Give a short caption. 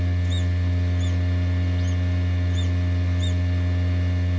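Newly hatched bobwhite quail chick peeping.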